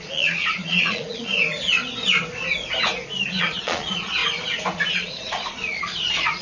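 Chickens calling: a continuous run of short, high, falling chirps, several a second, with a couple of brief clicks midway.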